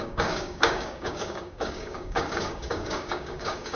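Locking swivel caster's threaded steel bolt being screwed into a cart leg by turning the whole wheel by hand: irregular metal clicks and scraping of the threads.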